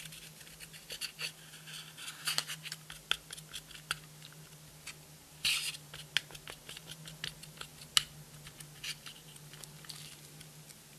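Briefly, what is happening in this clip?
Plastic spatula scraping and breaking up pressed face powder in a metal compact's pan: scratchy strokes and sharp clicks against the pan.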